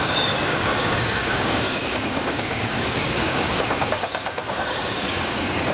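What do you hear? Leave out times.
Double-stack intermodal freight train of container well cars rolling past at speed: a steady rumble and clatter of steel wheels on the rails.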